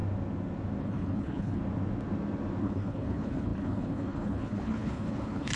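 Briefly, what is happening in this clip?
An engine runs steadily.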